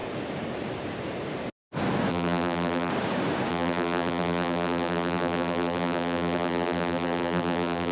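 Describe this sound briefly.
Mountain creek rushing over rocks, a steady noise of flowing water.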